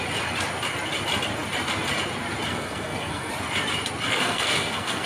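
Octopus carnival ride running at speed: a steady mechanical rumble and clatter as its arms spin the cars. There is a louder, higher-pitched patch about four seconds in.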